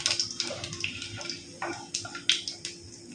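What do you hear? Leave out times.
Cumin seeds, a dried red chilli and a bay leaf sizzling in hot mustard oil.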